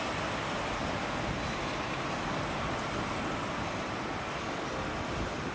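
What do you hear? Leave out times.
Class 37 diesel-electric locomotive, with its English Electric 12CSVT V12 engine, running steadily as the train moves slowly round a curve.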